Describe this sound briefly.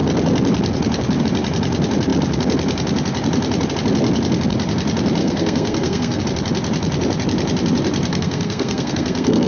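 Motor boat engine running steadily with a fast, even thumping, mixed with wind and rough water around the hull.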